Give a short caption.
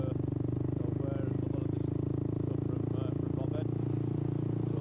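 Honda Monkey motorcycle's small single-cylinder engine running steadily under way, heard from the bike itself.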